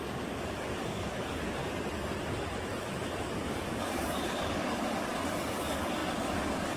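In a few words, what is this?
stream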